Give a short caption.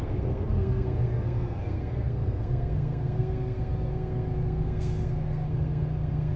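Solaris Urbino 18 IV articulated bus with a DAF diesel engine and Voith DIWA.6 automatic gearbox, slowing down.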